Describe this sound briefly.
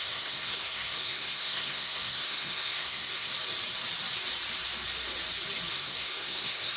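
Vegetables sizzling and steaming in a stainless steel pan over a gas flame: a steady, unbroken hiss, with faint clicks of the utensil now and then.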